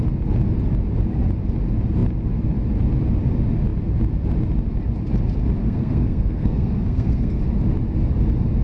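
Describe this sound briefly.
Steady cabin noise of an Airbus A320 on its approach: the jet engines and rushing airflow, a deep, even roar heard through the fuselage beside the wing.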